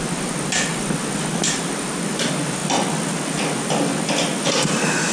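Irregular light clicks and taps, about eight of them, as stiff electrical wires and plastic wire nuts are pushed up into a ceiling electrical box and knock against a light fixture's metal mounting plate.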